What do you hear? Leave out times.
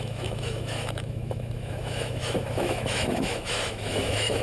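Toyota FJ Cruiser's 4.0-litre V6 running at low revs as it crawls over rock, with scattered crunching and scraping of tyres on rock and gravel.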